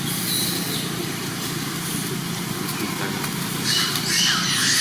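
A steady low hum underneath. About four seconds in come high, shrill squeals from long-tailed macaques tussling.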